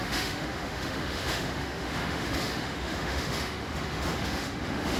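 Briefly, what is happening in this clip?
Freight train hauled by an SBB Re 6/6 electric locomotive pulling out of the station: its wagons roll past with a steady low rumble and repeated clicks as the wheels run over the track.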